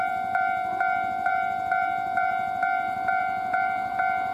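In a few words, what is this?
level crossing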